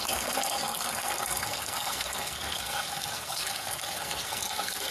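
Cloudy wash water poured steadily from one plastic bucket into another, decanted off the sand and cement that has settled at the bottom.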